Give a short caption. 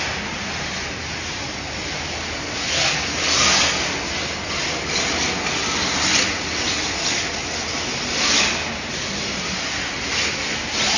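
Electric 1/10-scale RC drift cars sliding around a smooth track: repeated hiss of hard plastic tyres drifting over the floor, with short whines from the motors.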